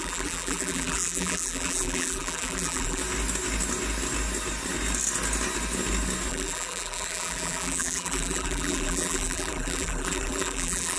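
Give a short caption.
Ottimo electric hand mixer running steadily, its beaters whisking an egg into creamed butter and sugar in a glass bowl, with a few brief knocks of the beaters against the bowl.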